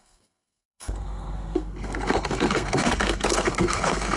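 A quick, irregular run of sharp clicks and taps over a low steady hum, starting abruptly about a second in after a silent gap and growing busier towards the end.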